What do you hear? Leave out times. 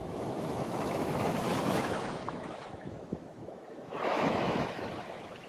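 Ocean waves surging over a rock ledge and draining back in foamy wash, in three swells.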